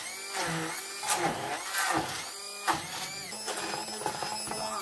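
Electric stick blender running in a bowl of torn bread, eggs and sugar, its motor whine rising and falling as the load changes while it purées them into batter, with a few knocks.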